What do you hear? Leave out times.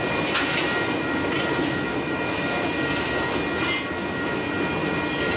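Union Pacific freight train's boxcars rolling past at a grade crossing: a loud, steady rumble of wheels on rail with scattered clanks and knocks, and a steady high-pitched squeal over it.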